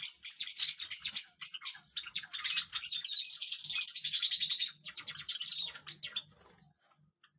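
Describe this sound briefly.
A small flock of Java sparrows chirping.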